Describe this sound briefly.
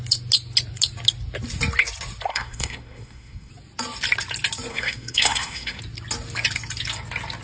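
Water splashing and dripping in a stainless-steel bowl as a baby monkey is washed by hand.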